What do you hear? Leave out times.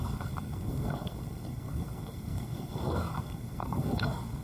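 Low rumble of wind and water around a small fishing boat.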